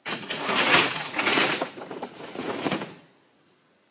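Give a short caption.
Rocks clattering in four bursts as they are unloaded from a pickup truck's bed.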